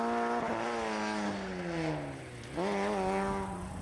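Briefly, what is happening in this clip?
Rally car engines driven hard on a tarmac special stage, the engine note repeatedly dropping and climbing again as the cars brake and accelerate.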